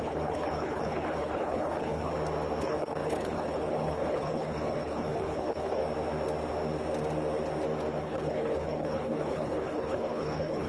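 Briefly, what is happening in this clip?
The twin turboprop engines and propellers of an Antonov An-24B, heard inside the cockpit, running in a steady drone with a low propeller hum.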